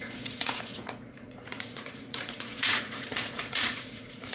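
Paper rustling as a folded question slip is picked up and opened: a few short crackles, the loudest about three seconds in, over a steady low hum.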